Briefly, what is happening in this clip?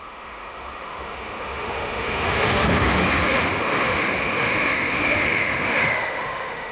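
Hitachi Intercity Express Train passing through the station at speed.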